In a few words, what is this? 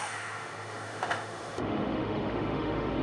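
miter saw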